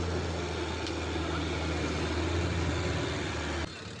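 Diesel engine idling steadily with a deep, even hum; it ends abruptly near the end.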